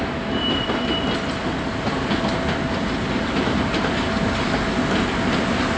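An M62 diesel locomotive, with a two-stroke V12 engine, hauls a freight train past, its engine running steadily under the clatter of wheels over rail joints. There is a brief high wheel squeal about half a second in.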